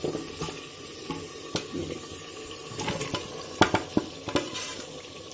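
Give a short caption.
Fried chicken pieces tipped from a plate into a clay handi of hot gravy and stirred with a wooden spoon: a low, steady sizzle under a string of clicks and knocks of the pieces and spoon against the earthenware pot and plate.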